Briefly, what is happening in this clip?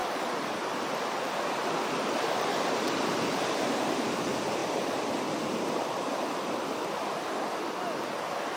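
Ocean surf breaking and washing up on a beach: a steady rush of waves that slowly swells and eases.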